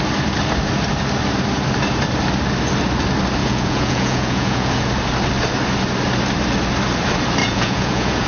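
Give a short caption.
Rio Grande Southern Galloping Goose #7 rail motor car running along the track, heard from on board.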